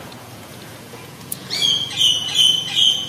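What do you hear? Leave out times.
A songbird singing.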